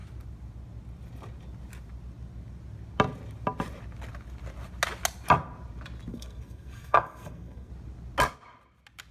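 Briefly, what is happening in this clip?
Claw hammer striking the sheet metal of a dismantled tin can on a wooden board: irregular single sharp knocks, sometimes two or three close together.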